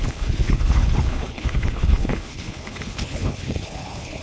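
Electric mountain bike rolling fast over a leaf-covered forest trail: tyre rumble and rattling with wind buffeting the chest-mounted camera's microphone, heaviest in the first two seconds or so. Near the end a brief rising whine.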